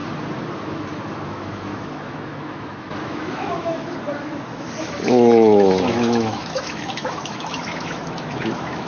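Water sloshing and trickling in a small tub as hands reach in and lift out a dripping lump. About five and a half seconds in, a voice gives a loud drawn-out exclamation that falls in pitch.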